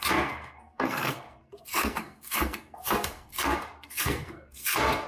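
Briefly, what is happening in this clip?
Kitchen knife slicing a green onion on the diagonal against a plastic cutting board.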